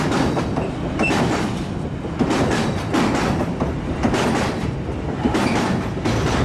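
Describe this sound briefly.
A freight train of loaded container flat wagons rolling past at speed. The wheels clack over the rail joints in a steady, repeating rhythm over a continuous rumble of the running gear.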